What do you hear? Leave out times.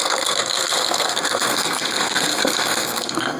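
Cat crunching dry kibble from a bowl: a few separate clicks.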